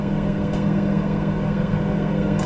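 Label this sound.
microwave oven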